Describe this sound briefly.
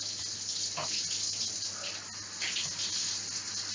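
Shower running: a steady hiss of water spraying onto a person and the shower, with scattered small splashes.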